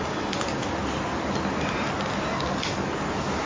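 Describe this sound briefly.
A few faint, short clicks from a smartphone gimbal being handled and turned, over a steady room hiss.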